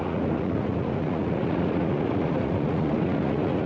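Steady, even noise of a jet aircraft in flight, with no distinct tones. A brief radio squawk comes near the end.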